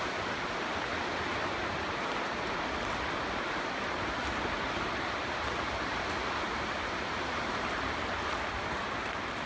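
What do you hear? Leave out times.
Steady, even rushing of running water, with a couple of faint ticks.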